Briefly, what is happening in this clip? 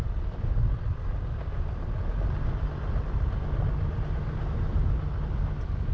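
Steady low rumble of a 4x4 vehicle on the move.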